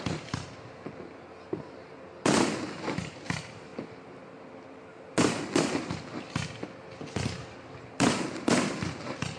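Aerial firework shells bursting overhead: a series of loud booms about every three seconds, two close together near the end, each followed by a quick trail of smaller pops.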